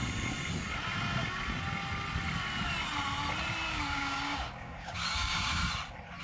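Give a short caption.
Electric motors and gearboxes of a Huina remote-control toy excavator whining, the pitch rising and falling in short glides again and again as the boom and tracks move.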